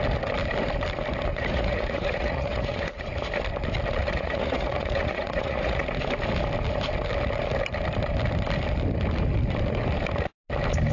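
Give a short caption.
Steady dense rush and rattle of a mountain bike descending a rocky trail, heard through a GoPro riding with the bike.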